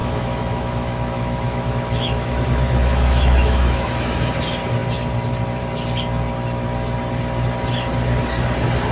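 Steady mechanical hum of an aquarium pump, with a low rumble that swells briefly about three seconds in and faint short high chirps now and then.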